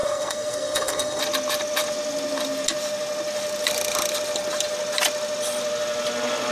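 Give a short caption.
Scattered clicks, clinks and a few sharp knocks of small metal parts handled on an 1894 Barnes lathe's back gear assembly as a thin shim washer is tried on the shaft, over a steady hum.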